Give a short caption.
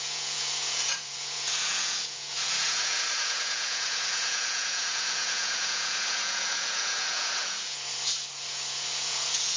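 Homebuilt 2x72-inch belt grinder grinding a piece of mild steel on an old worn belt: a steady grinding noise over the electric motor's hum, broken by a few brief lifts of the steel.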